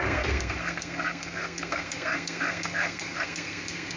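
A dog panting quickly, about four or five breaths a second, after a short loud sound falling in pitch near the start. Sharp metal clicks, like a spoon on the pan, come through at intervals.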